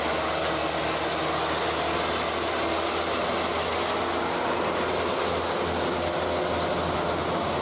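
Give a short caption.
Diesel engines of loaded light dump trucks labouring up a hill, a steady drone whose note slowly rises and falls as they pull past.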